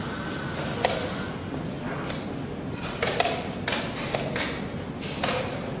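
Wooden chess pieces set down hard on a wooden board and chess clock buttons slapped in quick blitz play: a string of sharp clicks and knocks at uneven intervals, the sharpest about a second in and several close together in the middle.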